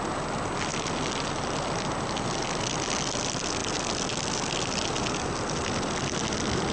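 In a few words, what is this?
urine stream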